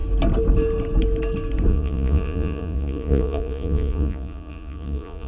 contact mic recording of a water trough on the South Dorset Ridgeway. SDRLP project supported by HLF and Dorset AONB.
Dorset, UK, August 2014